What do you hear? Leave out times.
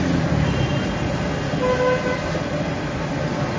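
Battered eggplant slices sizzling as they deep-fry in a large wok of hot oil, under a steady low rumble of street noise.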